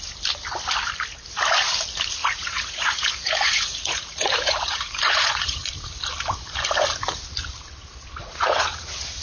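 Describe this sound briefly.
Someone wading barefoot through shallow muddy water: irregular wet sloshes and squelches, one after another, at no steady pace.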